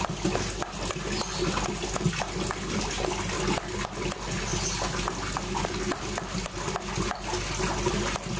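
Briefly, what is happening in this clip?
Steady rush of running water, with a plastic spoon stirring thick dough and scraping and clicking against a stainless-steel bowl.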